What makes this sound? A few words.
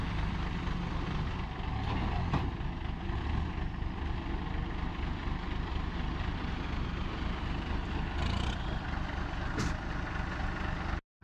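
truck engine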